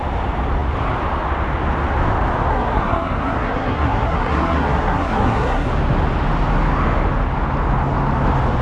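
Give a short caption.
Steady, loud rumble and hiss of riding a bicycle outdoors: wind buffeting the microphone and road noise, with traffic sounds mixed in.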